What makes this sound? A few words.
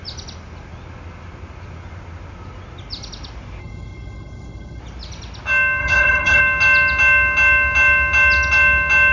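crossing bell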